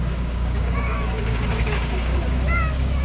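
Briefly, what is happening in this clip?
A toddler's cooing and squeals, short rising and falling calls without words, over a steady low rumble.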